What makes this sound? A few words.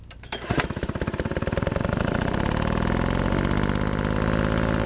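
engine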